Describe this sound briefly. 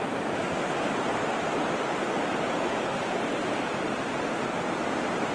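Ocean surf washing onto the beach, a steady wash of noise.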